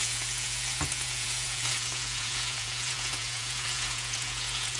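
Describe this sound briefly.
Beef hanger steak searing in hot oil in a square nonstick frying pan.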